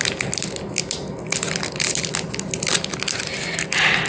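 Foil wrapper of a Pokémon trading-card booster pack crinkling and crackling as fingers squeeze and pull at it, trying to tear it open.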